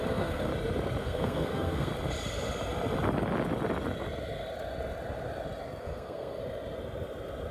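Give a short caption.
Radio-controlled Tamiya Arocs 3348 6x4 dump truck driving on a test run.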